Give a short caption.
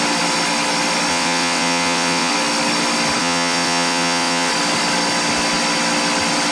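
A Bosch GBH 4-32 DFR 900 W rotary hammer drilling into a concrete block with a long spiral bit, running loud and steady.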